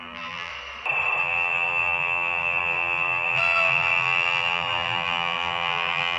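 H0-scale model train running on track: a steady, high motor whine that slowly rises in pitch over a low hum. It gets louder about half a second in, and there is a brief, louder pitched sound just under three and a half seconds in.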